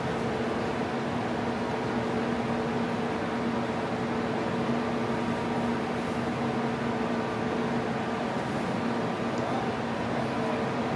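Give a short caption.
Steady hum of the coastal ship's engines and machinery, holding a few constant tones.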